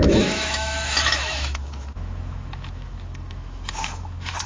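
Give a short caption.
Huina 580 RC excavator's electric motors whining in short spells as the arm and bucket are driven, the whine rising and falling in pitch as each motion starts and stops. A few short loud bursts of noise cut in.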